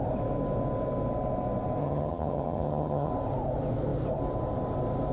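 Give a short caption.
Laser cutter cutting a sheet of wood: a loud, steady machine hum throughout.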